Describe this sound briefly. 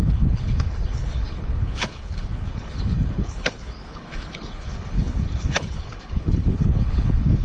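Gusty wind rumbling on the microphone, with about six sharp ticks or snaps scattered irregularly through it.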